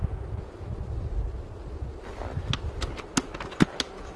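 Wind buffeting the microphone as a low uneven rumble, then about six sharp clicks in quick succession over a second and a half near the end, fitting the bolt of a Silverback SRS A2 airsoft sniper rifle being cycled for the next shot.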